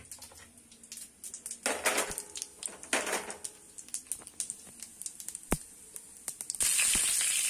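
Cumin and panch phoron seeds crackling in hot oil in a steel kadhai, with scattered sharp pops. About six and a half seconds in, a loud, steady frying sizzle starts as pieces of raw green mango go into the hot oil.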